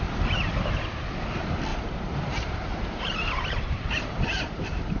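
Wind rushing over the microphone and water around a small boat, a steady low rumble, with a few faint brief high-pitched sounds scattered through it.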